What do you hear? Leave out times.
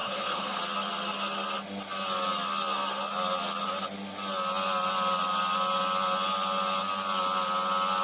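Bench grinder running with a wire wheel brushing rust off the steel jaws of a Bahco No. 31 alligator wrench. A steady motor hum sits under a wavering scraping whine, broken by several short dips where the wrench comes off the wheel and is turned.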